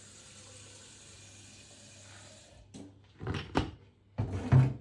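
A kitchen tap running steadily, shut off about three seconds in, then several loud knocks and clatters of kitchen things being handled and set down.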